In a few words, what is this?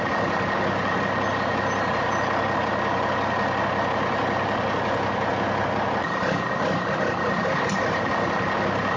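truck engine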